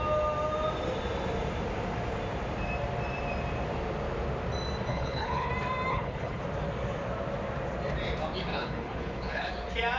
Fulong Station, Gongliao Dist., New Taipei City - At railway platforms
At railway platforms, The train arrived at the station
Zoom H4n+ Rode NT4